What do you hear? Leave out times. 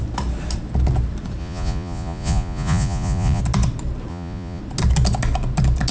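Computer keyboard typing.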